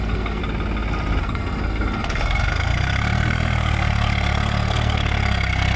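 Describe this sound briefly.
Swaraj 744 tractor's diesel engine running steadily in deep mud, with its rear rotavator churning wet soil.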